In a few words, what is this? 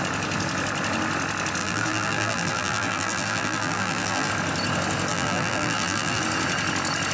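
jet engine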